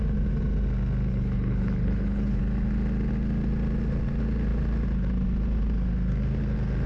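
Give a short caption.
Motorcycle engine running steadily while riding, its pitch dipping and rising a little as the speed changes.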